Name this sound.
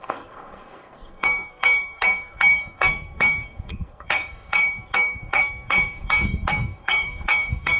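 hammer on anvil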